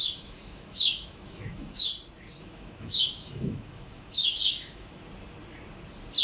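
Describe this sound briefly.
Rosy-faced lovebird calling.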